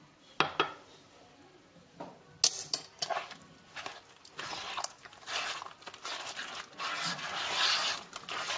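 Soft butter dough being squished and worked by hand in a plastic bowl: irregular wet squelching and rustling from about two and a half seconds in. Two sharp knocks about half a second in, as a spoon hits the bowl.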